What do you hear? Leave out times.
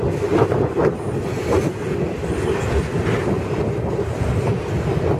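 Norfolk Southern freight train's double-stack container well cars rolling steadily past close by: a continuous rumble of steel wheels on rail.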